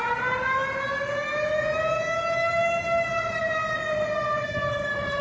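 Warning siren of Malaysia's emergency alert: one long wail over a hiss, rising slowly in pitch and then sinking gently.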